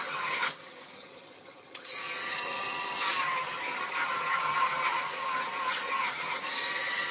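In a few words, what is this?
rotary tool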